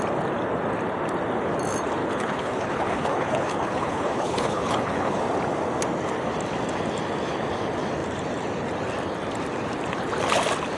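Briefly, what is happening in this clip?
Steady rush of choppy sea water sloshing close around a wader.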